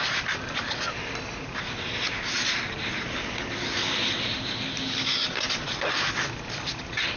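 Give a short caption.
Pages of a large hardcover art book being turned by hand: soft paper swishes and rubbing, with small clicks of the paper, several times over.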